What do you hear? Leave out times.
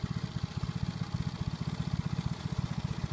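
Small engine of a Snapper rear-engine riding lawn mower running steadily.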